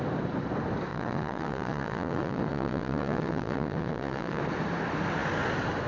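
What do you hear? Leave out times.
Wind rushing over the microphone of a moving motorcycle, with the low hum of a Suzuki Smash 115's small four-stroke single-cylinder engine underneath. The engine's pitch steps up and down as the throttle changes.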